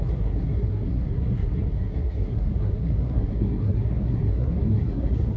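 Airbus A319 cabin noise in flight, heard from a window seat over the wing: a steady low rumble of engines and airflow. A faint steady tone fades out about halfway through.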